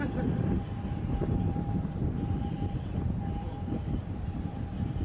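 Large container ship passing close by: a low, uneven rumble under a steady high whine.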